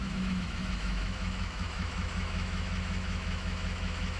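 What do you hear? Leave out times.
Ford F-350's 6.0 Power Stroke V8 turbo-diesel on its stock exhaust, running at a loud idle just after a cold start.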